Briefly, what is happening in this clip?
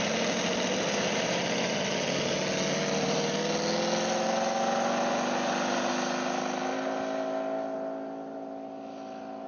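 ASP 400 five-cylinder radial engine of a giant-scale RC P-47 running loud and steady through the take-off run.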